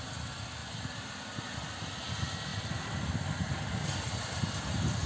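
Helicopter running on the ground: a steady turbine hiss over a rough low rumble that grows louder toward the end.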